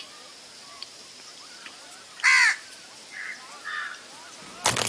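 A crow caws once loudly about halfway through, followed by two fainter calls. Near the end a sudden loud burst of percussion cuts in.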